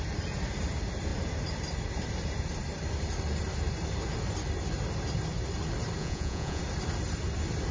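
Freight train of open-top box wagons rolling past close by, a steady, unbroken rumble of wheels on rails.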